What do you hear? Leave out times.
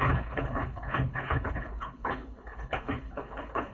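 Plastic laptop case parts being worked apart by hand: a quick, irregular run of clicks and knocks.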